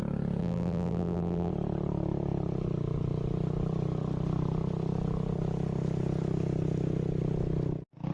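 A vehicle engine running steadily close by, its note shifting slightly about two and a half seconds in. The sound cuts out abruptly for a moment near the end.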